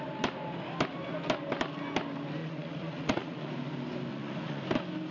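Many fishing boats' outboard motors running at speed together in a steady drone. About eight sharp firecracker bangs go off at irregular intervals over it.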